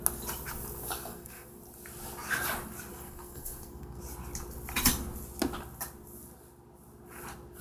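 Scattered light knocks, clinks and rustles of a person settling in at a table, over a faint steady hum.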